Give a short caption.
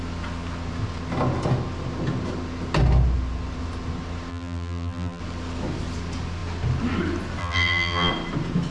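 Knocks and clunks in a bare aluminum jet boat hull as a jet-ski engine is shifted into place on its mounts.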